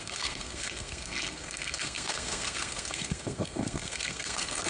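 Stiff wild pineapple leaves rustling and crackling in irregular bursts as hands push through them and a knife cuts at the base of the fruit.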